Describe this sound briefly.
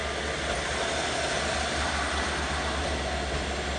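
GWR Class 150 diesel multiple unit's underfloor diesel engines pulling the train away.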